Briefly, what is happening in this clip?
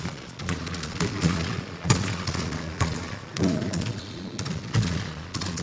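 Basketball dribbled on a hardwood gym floor: repeated thuds echoing around a large gym.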